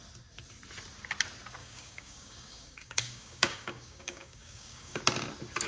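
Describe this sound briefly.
Scattered light clicks and taps of small hard objects.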